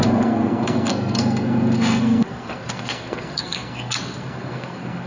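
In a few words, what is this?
power ratchet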